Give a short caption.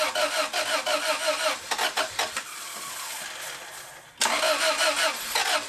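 Starter cranking the 1993 Civic hatchback's B18B1 1.8-litre four-cylinder engine.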